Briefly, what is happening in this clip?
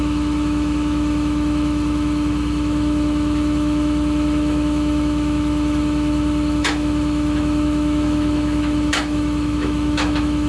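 Flatbed tow truck's engine idling with a steady, constant hum. About a dozen short metallic clinks of tie-down chains and hooks being handled come and go over it.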